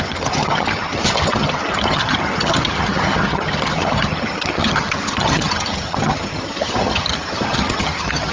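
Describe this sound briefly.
Footsteps and dry grass stems crackling and brushing against a body-worn camera as someone walks through tall dry grass, a run of irregular clicks and rustles.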